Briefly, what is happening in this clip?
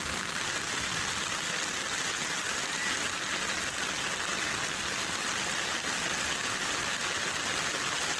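Heavy rain pouring down onto a flooded lane: a steady, dense hiss that holds even throughout.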